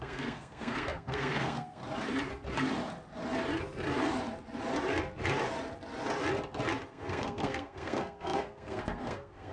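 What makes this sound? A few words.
English wheel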